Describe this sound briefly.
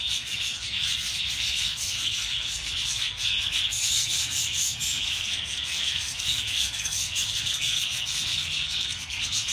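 A large flock of budgerigars chattering and chirping, many birds at once in a dense, steady chorus.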